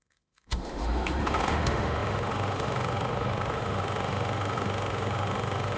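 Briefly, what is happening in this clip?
Silence.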